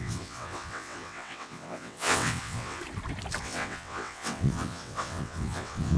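Water splashing and lapping around a small fishing boat, with wind gusting on the microphone, heaviest near the end.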